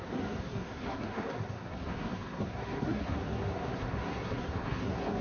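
Steady rushing noise of a husky-drawn dog sled moving over snow: the sled gliding along the trail, with wind blowing on the microphone.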